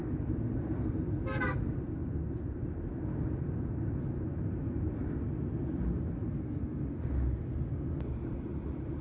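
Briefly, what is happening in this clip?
Road noise inside a moving car's cabin.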